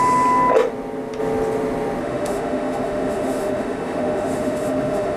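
A CB radio's speaker gives a steady, pure test tone as it receives a strong injected signal. A sharp click cuts the tone off a little under half a second in, leaving only a faint hum and faint whine.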